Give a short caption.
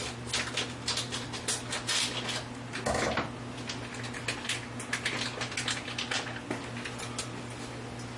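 Irregular clusters of light clicks, taps and rustles from handling food and kitchen items, with a couple of sharper knocks, over a steady low hum.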